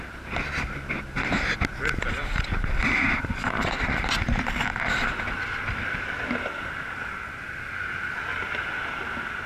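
Sharp knocks and bumps from handling gear close to the microphone, mostly in the first half, over steady road-traffic noise.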